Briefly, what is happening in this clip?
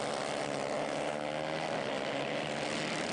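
Several 250 cc racing kart engines running at race speed as the karts lap the track, a dense high buzz whose pitches keep rising and falling as the drivers accelerate and lift.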